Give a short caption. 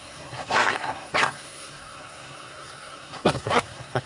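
Scattered sharp knocks and clatter in a reverberant church.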